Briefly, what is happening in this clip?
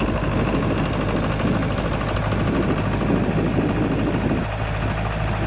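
Ferguson tractor engine running steadily as it powers its winch.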